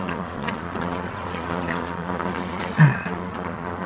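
Steady background hiss with scattered faint clicks of handling; about three seconds in, a brief low vocal sound from the man, falling in pitch.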